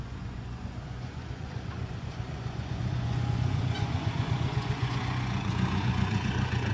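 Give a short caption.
Heavy diesel engines of an excavator and dump trucks running steadily.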